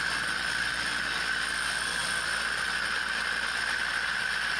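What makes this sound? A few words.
bench grinder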